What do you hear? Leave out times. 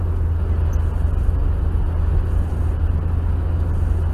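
A car's engine and tyres heard from inside the cabin while driving: a steady low engine drone over road noise.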